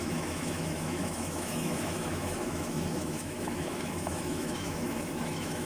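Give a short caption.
Sardines, mushrooms and black beans simmering in their sauce in a pan: a steady bubbling hiss.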